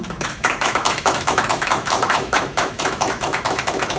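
A small audience of a few people applauding, their separate hand claps distinct and irregular, several a second.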